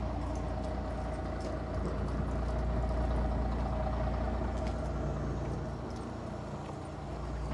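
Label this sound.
vehicle engine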